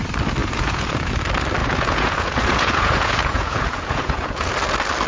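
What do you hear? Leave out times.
Steady rumble and wind noise beside a moving freight train. Later the lead locomotive, BNSF C44-9W 768, sounds its air horn for a grade crossing.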